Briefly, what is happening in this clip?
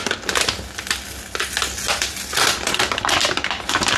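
A metallic anti-static plastic bag crinkling and crackling as it is handled and a graphics card is slid out of it.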